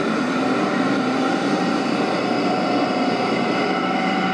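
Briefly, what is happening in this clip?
Clansman Dynamics G30P grinder's abrasive disc grinding hard into a large metal workpiece.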